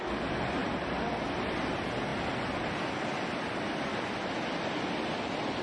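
Fast mountain river rushing through a stone-walled town channel, its churning whitewater rapids making a steady, unbroken rush of water.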